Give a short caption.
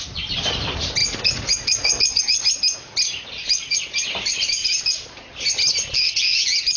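Flock of rosy-faced lovebirds chattering, a dense high twittering.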